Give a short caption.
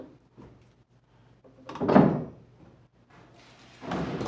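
Wiring work at a plastic electrical box overhead: pliers and electrical cable handled against the box, making irregular clicks and scrapes, with several louder rubbing rustles.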